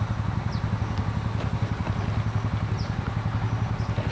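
A steady low engine hum with a fast, even pulse, like a motor idling. Three faint short high chirps sound over it, about a second in and near the three-second mark.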